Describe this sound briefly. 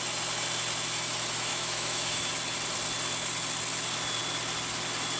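Ford TW-25 tractor's turbocharged six-cylinder diesel idling steadily with the exhaust removed, with a thin, steady high whistle from the turbo over the engine note. The owner says the turbo is due for reconditioning.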